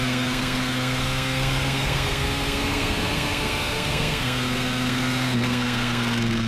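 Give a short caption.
Onboard sound of a Honda CR monobike's single-cylinder two-stroke engine, a 327cc big-bore TRX 250R unit, running hard.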